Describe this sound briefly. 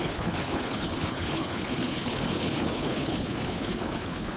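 Automatic car wash machine spraying water over the car, heard from inside the cabin as a steady rushing.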